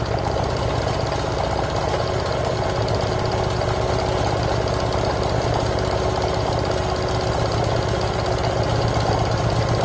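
Meister Class 76 Programatic lightweight sewing machine running steadily, sewing a dense decorative zigzag shortened to a satin stitch: a motor hum under a fast, even clatter from the needle mechanism. It sounds loud because the microphone sits right on top of the machine.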